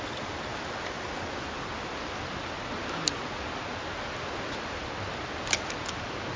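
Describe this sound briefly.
Small mountain creek running steadily over rocks, an even rushing hiss.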